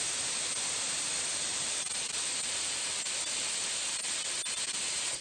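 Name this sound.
tyre deflator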